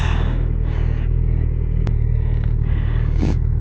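Kawasaki Z900's 948cc inline-four engine running low and steady as the bike rolls to a stop, with a brief rush of wind at the start and a single click about halfway through.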